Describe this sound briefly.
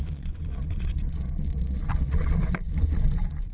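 Wind buffeting the microphone of a camera on a Laser sailing dinghy, a heavy uneven rumble, with water splashing against the hull and scattered knocks.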